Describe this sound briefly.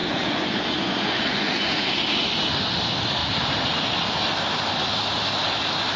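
Jet engines of a Boeing 787 airliner landing and rolling out on the runway.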